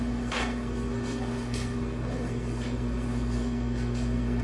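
Steady mechanical hum of room equipment, a constant low drone with one steady tone in it, broken by a single sharp click about half a second in.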